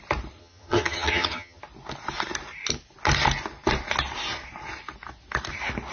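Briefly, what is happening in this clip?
Plastic makeup products, lip gloss tubes among them, being rummaged through.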